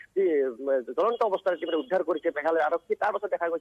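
Only speech: a person talking steadily in a thin, narrow voice like one heard over a phone line.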